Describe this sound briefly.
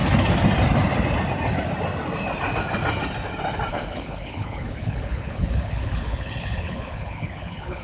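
Double-stack intermodal container train rolling past close by: the steady noise of the well cars and their wheels on the rails, slowly getting quieter.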